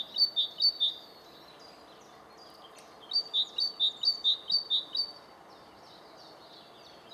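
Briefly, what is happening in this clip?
A small songbird singing.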